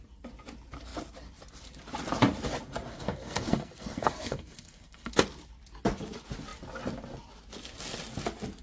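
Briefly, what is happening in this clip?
Plastic packaging wrap crinkling and rustling as it is handled, with a couple of sharp knocks.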